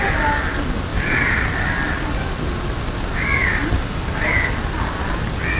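A bird calling over and over in the background, short calls about once a second, over a steady faint hiss.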